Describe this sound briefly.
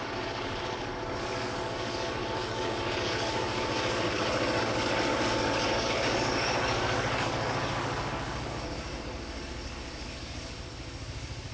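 EMD GP9 diesel locomotive's 16-cylinder two-stroke 567 engine working hard under load, hauling a heavy freight train upgrade.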